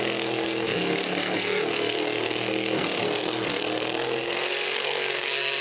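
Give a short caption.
Rat rod pickup's engine held at high revs during a burnout, the rear tyres spinning and smoking on concrete. The engine note holds steady.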